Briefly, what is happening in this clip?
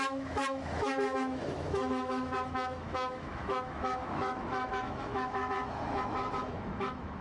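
Steady rumble of passing road traffic and truck diesel engines.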